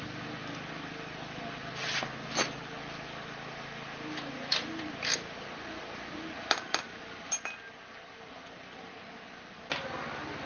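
Hand tools clinking and tapping against motorcycle metal parts, several scattered knocks over a steady low hum.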